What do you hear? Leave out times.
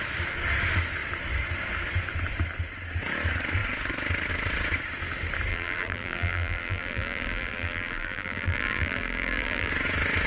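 Dirt bike engine running steadily through a ride on deep-sand single trail, its sound rising and falling with the throttle.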